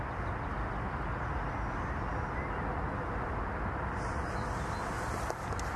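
Steady outdoor background noise, a low even rush with no distinct events; a faint high hiss and a few small clicks come in about two-thirds of the way through.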